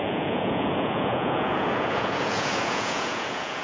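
Rushing sound of ocean surf, like a wave washing in: it swells over the first second, holds, then slowly fades away.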